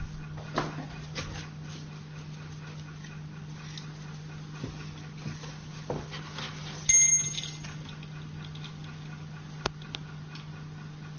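Pet chinchillas rustling and scratching about in wood-shaving bedding and hay, with scattered small clicks and taps over a steady low hum. About six and a half seconds in comes a brief, louder clatter with a ringing tone, and there is a single sharp click near the end.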